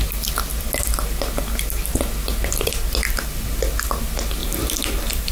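Close-up ASMR mouth sounds: a rapid, irregular run of soft wet clicks and smacks of lips and tongue.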